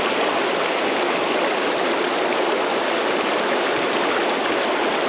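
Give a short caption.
River water rushing steadily, a constant even roar of flowing current with no breaks.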